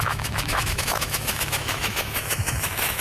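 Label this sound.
strobe firework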